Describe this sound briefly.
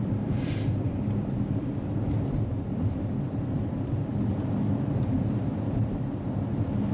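Steady road and engine noise heard from inside a moving Kia SUV's cabin, a continuous low rumble with no sudden events.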